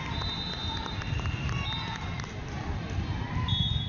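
Volleyball gym during a rally: crowd chatter and shouts echoing in the hall, short high squeaks of sneakers on the hardwood court, and a few sharp slaps of the ball. The loudest squeak comes near the end.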